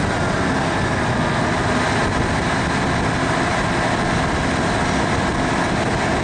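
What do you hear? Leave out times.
Steady engine and road noise of a moving road vehicle, heard from on board.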